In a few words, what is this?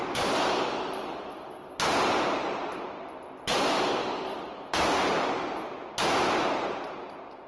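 gunshot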